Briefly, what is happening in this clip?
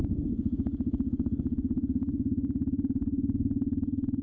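A vehicle's engine running steadily at cruising pace, with a constant low hum, road rumble, and many small clicks and knocks from the road surface.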